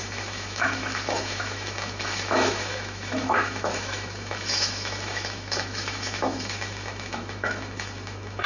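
Fried okra in a little oil in an iron kadai, faintly sizzling, with a few short scrapes and knocks of a wooden spatula against the pan as the pieces are scooped out; a louder knock near the end.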